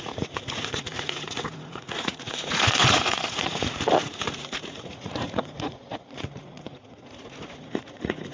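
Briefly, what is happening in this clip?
Plastic bubble wrap being handled and pulled open around a cardboard box.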